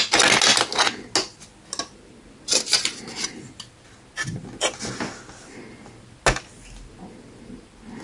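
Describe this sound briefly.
Clear plastic film and aluminium foil shielding crinkling and crackling as they are handled by hand, in irregular crackles and sharp clicks.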